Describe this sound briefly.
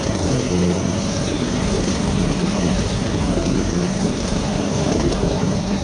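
Riding lawn mower engine running steadily while mowing through tall, thick grass.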